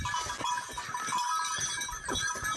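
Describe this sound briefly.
Cattle scuffling on stony ground: scattered knocks and clatter under a steady bell-like ringing.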